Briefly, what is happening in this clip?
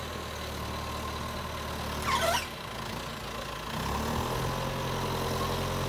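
John Deere 6430 tractor's diesel engine running close by, its revs rising and falling.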